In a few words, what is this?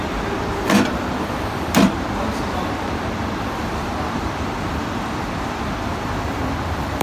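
air fryer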